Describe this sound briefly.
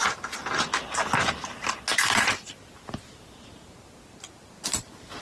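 Sticker sheets and paper being handled.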